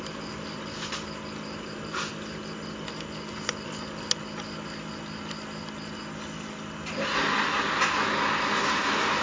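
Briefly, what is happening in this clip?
A steady mechanical hum with hiss.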